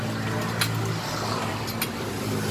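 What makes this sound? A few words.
hydraulic jack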